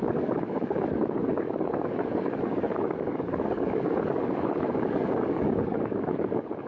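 Arno Silence Force table fan running on its lowest speed, its airflow rushing steadily over the microphone. It dips briefly about six and a half seconds in.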